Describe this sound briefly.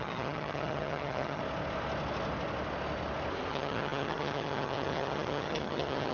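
Heavy construction machinery engine running steadily under load, with a continuous mechanical drone.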